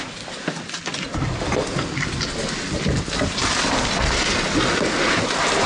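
Someone climbing over rocks and broken concrete: scuffing and rustling, with scattered small knocks of stone.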